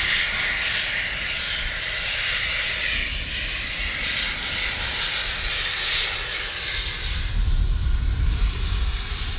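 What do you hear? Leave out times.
Embraer Phenom 300's twin turbofan engines running with a hissing whine.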